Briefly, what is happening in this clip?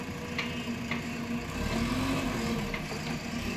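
JCB Xpert backhoe loader's diesel engine running, its pitch rising and falling as the engine revs under load while the front loader bucket pushes and lifts soil. A few short knocks come through here and there.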